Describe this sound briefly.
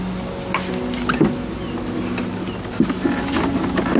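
A ratchet and socket on a plastic oil filter housing cap: about half a dozen sharp, irregular clicks and knocks as the cap is worked loose.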